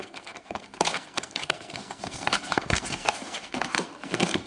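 Cardboard packaging box being handled and opened by hand: rustling and scraping with irregular clicks and taps.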